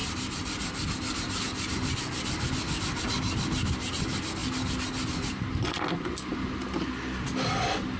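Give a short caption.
A small brush scrubbing rapidly back and forth over the solder side of a circuit board wetted with cleaning fluid, cleaning tarnished, suspect solder joints.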